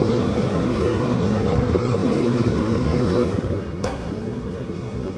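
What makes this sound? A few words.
soundtrack drone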